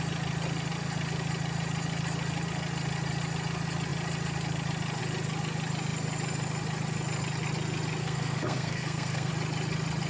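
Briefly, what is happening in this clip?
Toyota Corolla 2E four-cylinder engine idling steadily with the air-conditioning compressor engaged.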